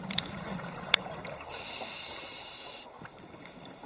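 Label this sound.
scuba regulator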